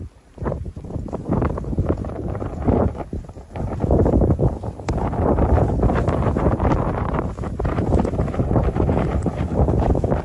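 Blizzard wind buffeting the phone's microphone in gusts, a low rushing noise that dips briefly near the start and grows stronger from about three and a half seconds in.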